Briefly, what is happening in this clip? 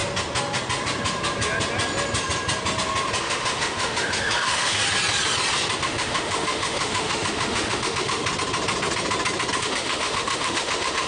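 Shay geared steam locomotive working toward the listener, its exhaust beating in rapid, even chuffs that grow louder as it nears.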